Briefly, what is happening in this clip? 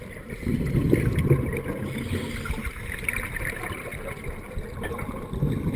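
Scuba regulator exhaust bubbles heard underwater.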